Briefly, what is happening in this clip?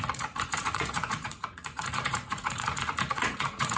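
Typing on a Redragon Kala mechanical keyboard with clicky Outemu Blue switches.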